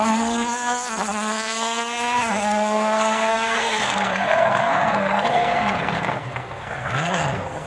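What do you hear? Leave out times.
Turbocharged four-cylinder World Rally Car engines at full throttle.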